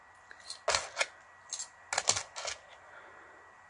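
Small beaded stitch markers clicking together as they are handled and dropped into a small organza drawstring bag: a few faint clicks in three or four short groups between about a half and two and a half seconds in.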